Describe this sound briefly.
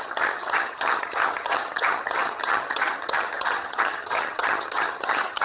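Sustained applause from a hall full of people clapping.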